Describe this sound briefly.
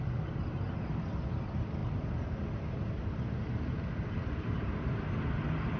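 A nearby road vehicle engine idling with a steady low hum. Past the two-thirds mark, a growing rush of airliner jet engine noise joins it as the aircraft comes along the runway.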